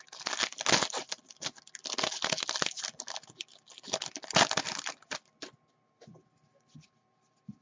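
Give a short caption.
Foil sports card pack wrappers tearing and crinkling, and cards sliding against each other, in several bursts of rustling.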